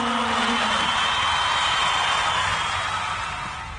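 Voices drawing out a falling note that trails off about a second in, over a hissing noise that fades steadily and then cuts off.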